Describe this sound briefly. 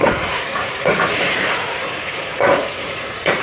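Wooden spoon stirring green chickpeas and potato pieces in an aluminium pot, clacking and scraping against the pot's side in irregular strokes over a faint sizzle of the masala frying.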